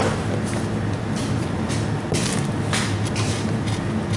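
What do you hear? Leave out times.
Kitchen work noise: scattered sharp knocks and clinks, some in quick clusters, over a steady low hum.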